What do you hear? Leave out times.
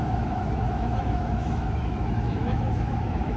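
Interior of a Kinkisharyo P3010 light rail car running at speed: a steady, loud low rumble from the wheels and running gear.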